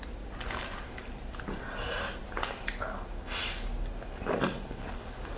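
Close-miked eating: bites into a crusty meat-floss-coated bun, with small crackles and clicks from the crust and mouth. Two short breathy noises come about one and a half and three seconds in.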